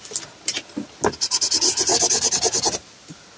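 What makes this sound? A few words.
marker pen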